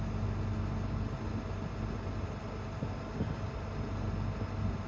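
2006 International 4300 bucket truck's diesel engine running steadily with the PTO engaged, driving the boom hydraulics while the material-handling winch lowers its hook; a low, even hum.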